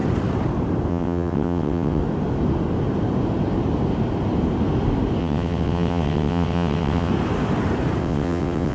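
Ocean surf washing and breaking around the wader close to the microphone: a steady, loud rushing of whitewater.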